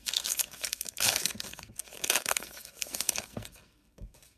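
Wrapper of a 2019 Topps Allen & Ginter baseball card pack being torn open and crinkled by hand, a run of rustling tears over the first three and a half seconds, then a few soft knocks.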